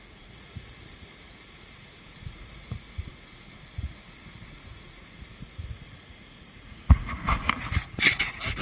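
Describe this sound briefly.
Handling noise from a hand-held action camera: scattered bursts of rubbing and scraping.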